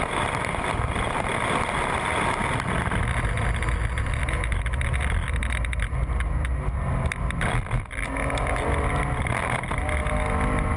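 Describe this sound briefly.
Porsche 996 GT3's naturally aspirated flat-six engine running hard on track, its pitch rising and falling.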